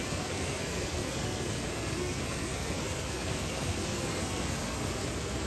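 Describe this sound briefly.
Steady rushing of water flowing through a shallow, sandy stream.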